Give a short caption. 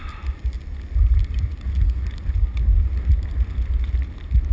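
Wind rumbling unevenly on the microphone of a camera carried by a moving skier, with a faint hiss of skis sliding on packed snow.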